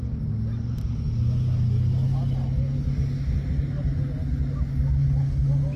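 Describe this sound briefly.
A motor vehicle's engine running.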